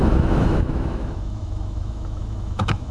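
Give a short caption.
A boat under way on the water.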